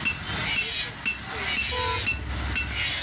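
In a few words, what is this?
hammer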